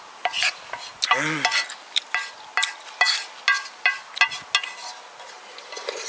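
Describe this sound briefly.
A wooden spoon scraping and clicking against a black metal pan as the last of the rice and soup is gathered up, with close-up slurping and chewing between spoonfuls.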